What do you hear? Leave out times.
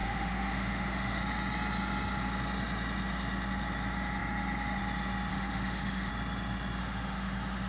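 Ford F750's Caterpillar diesel engine idling steadily while it powers the aerial boom's hydraulics.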